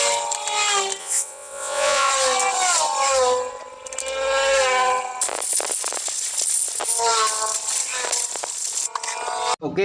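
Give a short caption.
A man's voice, talking unclearly, over small clicks and clatter of fuel-pump parts being handled in a metal tray.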